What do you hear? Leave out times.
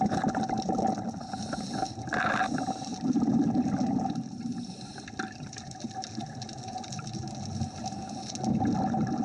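Underwater sound picked up through a camera housing.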